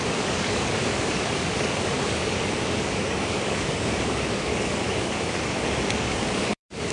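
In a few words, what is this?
river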